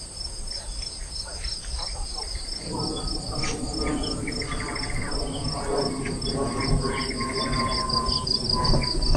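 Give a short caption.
Crickets chirping in a steady, high-pitched, rapidly pulsing chorus.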